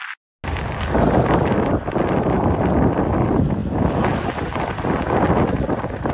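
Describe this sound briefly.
Wind buffeting a phone microphone over the sea.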